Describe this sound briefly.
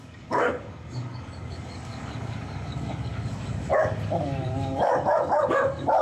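Dogs barking in a kennel.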